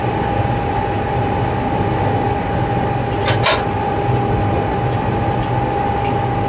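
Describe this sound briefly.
Diesel locomotive running, heard from inside its cab: a steady low drone with a constant high whine over it, and a few sharp knocks and clunks.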